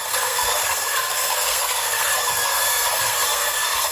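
Electric hand mixer running steadily with a faint constant whine, its beaters whipping egg yolks and sugar in a glass bowl until the sugar dissolves.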